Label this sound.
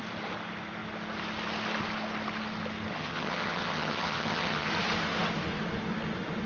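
rushing noise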